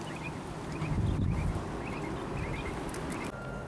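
Quail giving soft, high chirps, repeated every so often, with a low bump about a second in.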